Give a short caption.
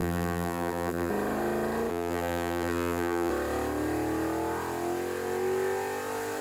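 Car engines under acceleration, cut together from several shots. From inside a car's cabin, the engine climbs in pitch and drops back several times as it shifts up through the gears. In the last part, an engine revs up in one long, steady rise.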